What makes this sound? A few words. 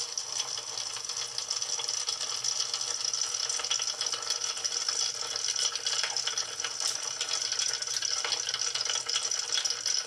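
chemical reaction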